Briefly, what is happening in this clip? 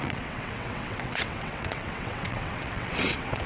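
Wood fire burning in an open fire pit.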